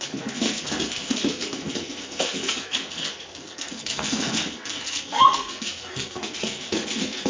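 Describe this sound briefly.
Wire fox terrier whining and yelping, with a few short barks, worked up over parrots it wants but cannot reach. Sharp rising yelps stand out several times amid continual whimpering.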